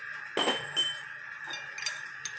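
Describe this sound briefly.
Several sharp metal-on-metal clinks as a chuck key and steel tools are handled on a stopped lathe's independent-jaw chuck while a workpiece is clamped.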